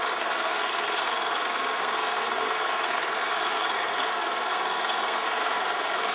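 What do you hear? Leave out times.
Home-movie film projector running steadily.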